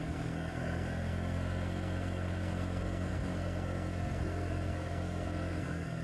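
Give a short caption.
Honda Giorno 49cc four-stroke scooter engine running, its pitch falling and rising several times as it slows and speeds up.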